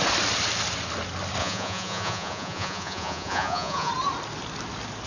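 Pool water splashing and sloshing as a German shepherd swims with a ball in its mouth. A loud rush of splashing at the start settles into quieter lapping, over a low steady hum.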